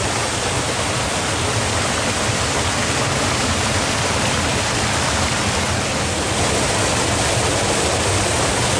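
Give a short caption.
Small waterfall pouring over mossy rocks into a pool: a steady, continuous rush of falling water.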